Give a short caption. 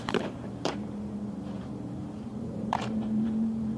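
Sharp pops of a softball smacking into a leather glove.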